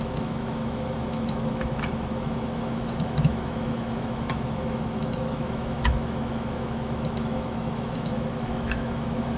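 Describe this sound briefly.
Computer mouse clicks, single and in quick pairs, at irregular intervals over a steady low hum.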